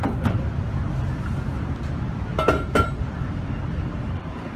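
Metal firefighters' breathing cylinders clinking against each other as they are handled in the back of a van: two pairs of sharp clinks with a short ring, one pair about half a second in and one about two and a half seconds in. A steady street traffic rumble runs underneath.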